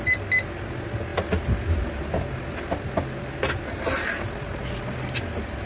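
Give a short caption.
Klein non-contact voltage tester beeping in short, irregular runs as it is held near a live cord, signalling voltage present.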